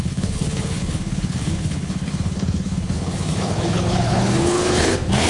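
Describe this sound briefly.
Engine of a stripped-down Jeep Grand Cherokee race Jeep heard from inside its open cab while driving a dirt track, loud and revving up and down.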